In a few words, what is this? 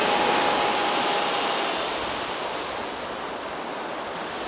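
ocean waves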